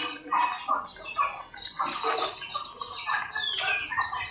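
Birds chirping and calling over and over, in short chirps that rise and fall.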